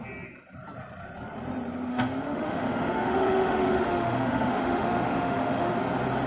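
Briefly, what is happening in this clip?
JCB backhoe loader's diesel engine working under load as its front bucket pushes soil. There is a sharp clank early on.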